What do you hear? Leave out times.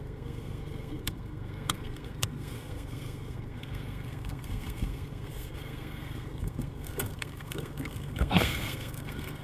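A wire-framed mesh redclaw pot being handled and emptied in an aluminium boat: scattered clicks, knocks and rattles of the frame and mesh.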